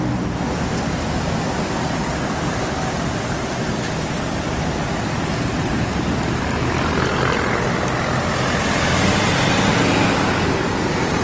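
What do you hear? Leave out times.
Helicopter flying overhead.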